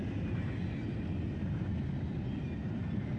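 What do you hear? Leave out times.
Double-stack intermodal freight train's container well cars rolling past close by: a steady rumble and clatter of wheels on the rails.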